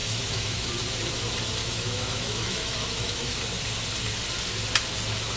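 Sliced vegetables and meat sizzling steadily in a nonstick frying pan over a low hum, with one sharp click about five seconds in and two softer ticks near the end.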